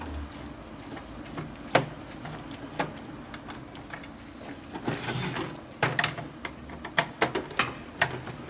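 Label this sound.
printer parts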